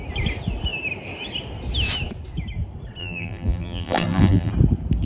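Golf driver striking a ball off the tee: one sharp crack about four seconds in. Small birds chirp throughout with short falling calls.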